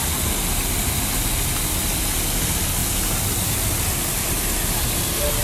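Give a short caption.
Steady rushing and splashing of a row of fountain jets falling into their pool.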